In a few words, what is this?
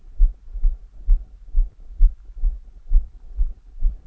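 footsteps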